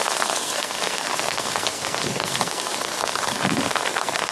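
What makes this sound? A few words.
rain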